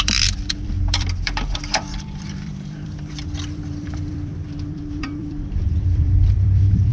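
Irregular metallic clicks and clinks of a spark plug socket on its extension being fitted and worked against a very tight spark plug in a Mercedes M103 engine. A steady low rumble sits underneath and swells about five and a half seconds in.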